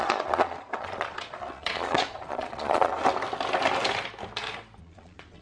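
Hard plastic Play-Doh letter and number stampers rattling and clattering as they are tipped out of the box onto a table, with one sharp click about one and a half seconds in; the clatter dies down about four and a half seconds in.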